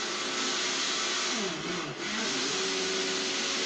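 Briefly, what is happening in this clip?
Countertop electric blender running at speed, blending a chocolate mousse mixture: a loud, steady motor whir.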